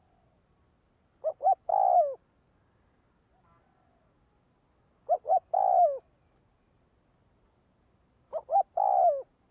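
Spotted dove cooing: three phrases about three and a half seconds apart, each two short notes followed by a longer note that falls in pitch at the end.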